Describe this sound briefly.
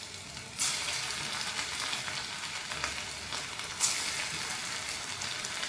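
Hot oil in a kadai sizzling as lumps of kuttu (buckwheat flour) and potato pakora batter are dropped in to deep-fry.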